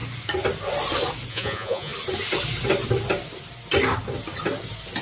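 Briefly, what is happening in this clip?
Tomato, onion and garlic paste sizzling in hot oil in a metal kadai, with a metal spatula scraping and clicking against the pan as it is stirred.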